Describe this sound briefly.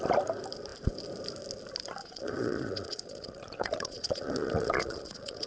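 Underwater sound picked up by a submerged camera while snorkeling: muffled water movement with scattered sharp clicks and pops.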